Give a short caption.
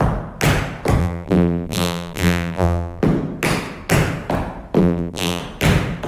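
Tap-dance footwork.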